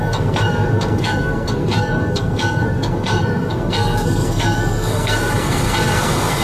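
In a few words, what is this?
locomotive bell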